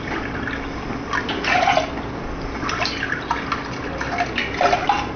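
Water poured from a glass cup into a stainless steel pot, splashing in a few short pours.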